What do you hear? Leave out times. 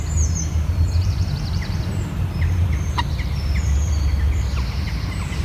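Wild birds calling and singing: short, sharp calls at irregular moments.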